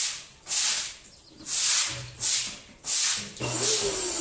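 Broom sweeping a cement floor: about six quick, evenly spaced scraping strokes. Near the end a steady hiss takes over.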